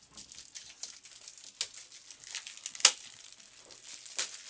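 Plastic wrapping crinkling and tearing as it is handled, a run of irregular crackles with one sharp snap about two and a half seconds in.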